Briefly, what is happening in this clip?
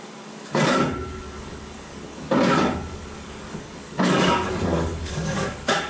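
Irregular metal-on-metal clanks and bangs, about a dozen strikes each with a short ring, from steel bars and pipe rollers working a heavy cast-iron lathe off onto a skate.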